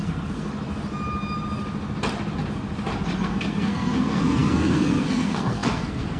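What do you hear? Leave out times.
Peterbilt 320 garbage truck with an Amrep body running at the curb. Its hydraulics whine, rising and falling as the packer equipment works, and a few metallic clanks come through.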